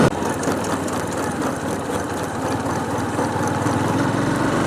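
Motorcycle engine running steadily while riding, with wind and road noise; it grows a little louder toward the end.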